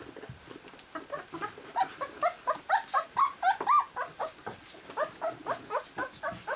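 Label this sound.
puppy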